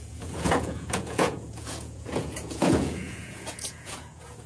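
Knocks and clunks from things being moved about while searching for a small crowbar, with a sharp knock about one and a half seconds in and a heavier thud about three seconds in.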